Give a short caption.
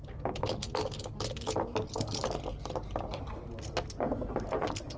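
Backgammon checkers clicking and clattering as both players pick them up and set them back out on the board for a new game. There is a run of quick clicks, with several louder clacks as checkers are put down.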